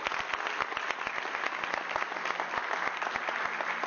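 An audience applauding: dense, steady clapping from many people.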